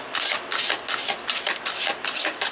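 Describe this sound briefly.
A tarot deck being shuffled by hand.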